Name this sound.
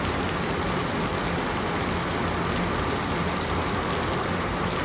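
rain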